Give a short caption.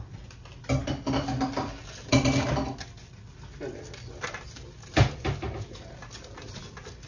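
Dishes and cutlery clattering and clinking in scattered knocks.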